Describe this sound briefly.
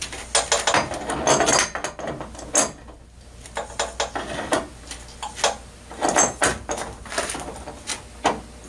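Irregular knocks, clinks and rattles of wooden and metal parts being handled on a homemade spar lathe while a sanding belt is fitted around the spar; the lathe motor is not running.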